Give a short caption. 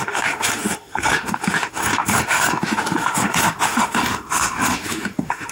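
Foil retort food pouch crinkling and rustling in the hands as it is cut open with scissors and its contents squeezed out into a glass bowl.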